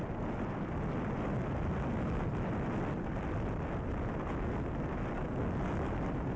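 Loud, steady wind buffeting on the microphone of a moving 100 cc Mondial motorcycle.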